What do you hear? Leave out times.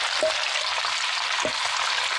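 Small bangamary fish sizzling steadily as they shallow-fry in hot oil in a frying pan.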